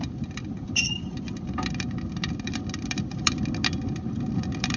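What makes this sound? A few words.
wood fire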